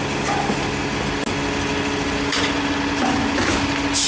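Rear-loading garbage truck idling with a steady hum, with a few knocks and clatters in the middle and a short hiss about four seconds in.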